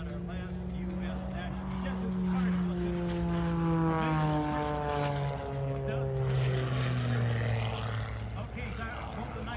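Aerobatic propeller airplane's engine running overhead, its pitch falling steadily as it passes, loudest about three and a half seconds in.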